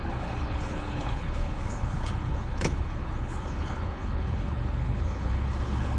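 Pickup truck engine running, heard from inside the cab as a steady low rumble while backing a boat trailer down a launch ramp. A single sharp click about three seconds in.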